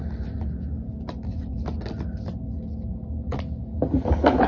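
Baseball cards being thumbed through by hand: scattered soft clicks and flicks as cards slide past each other, with a louder burst of handling and rustling about four seconds in.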